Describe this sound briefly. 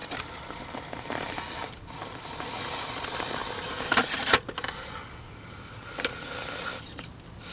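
Radio-controlled scale rock crawler driving over rocks: its electric motor and gear reduction whine steadily while the tyres scrape and the chassis clicks against stone.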